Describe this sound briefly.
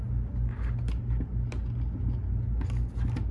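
Light clicks and scrapes of a plastic pry tool and gloved hands working a Mac Pro circuit board loose from its metal frame, over a steady low pulsing hum.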